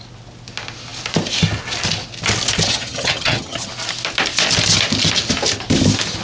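A Savannah kitten scrambling and pouncing on a hard floor while it plays with a wand toy: a quick run of scratchy claw scrabbles, rustles and taps that starts about a second in, with a heavier thump near the end.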